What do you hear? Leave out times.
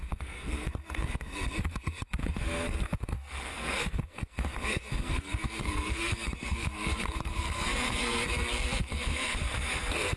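Motocross bike engine revving up and down as the rider works through the gears, buried under constant rattling and knocking from a loosely attached helmet camera.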